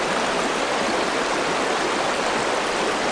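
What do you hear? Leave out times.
Mountain river rushing through white-water rapids over boulders: a steady, unbroken rush of water.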